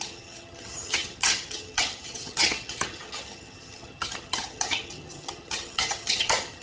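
Tarot cards being handled on a table: a string of light, irregular taps and flicks, roughly two a second, with short gaps.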